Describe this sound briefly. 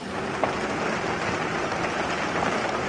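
Vehicle engine running low and steady.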